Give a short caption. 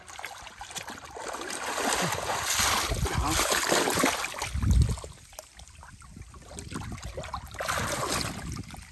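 Hands sloshing and squelching through shallow muddy water and mud as a fisherman gropes for fish, in uneven surges of splashing.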